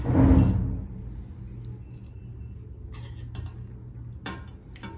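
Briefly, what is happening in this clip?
A serving spoon and dishes clinking as chicken curry is served onto a plate.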